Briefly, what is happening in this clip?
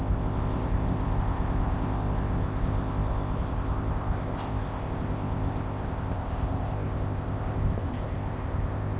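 Steady city road-traffic noise: an even, dense rumble with no single event standing out.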